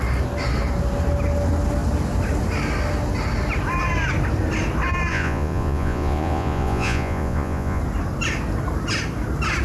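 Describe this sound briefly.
Crows cawing.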